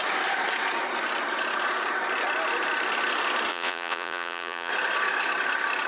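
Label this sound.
bus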